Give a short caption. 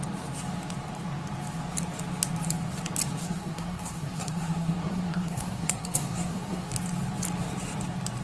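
Metal knitting needles clicking and ticking irregularly as stitches are knitted, over a faint steady low hum.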